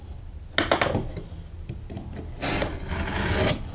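Pencil drawing a line along an aluminium speed square on the paper face of a drywall scrap: a few light taps about a second in, then a scratchy rub lasting about a second near the end.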